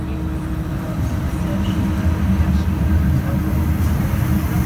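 Electric locomotive rolling slowly past at close range: a steady low rumble of its running gear and machinery with a faint steady hum, growing somewhat louder as it draws level.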